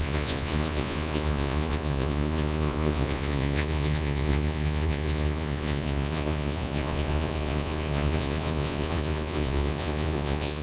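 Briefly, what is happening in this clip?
Soft-cloth car wash heard from inside the car: cloth wash strips and water spray rubbing and pattering on the car's body, a loud, steady low rumble with many small patters.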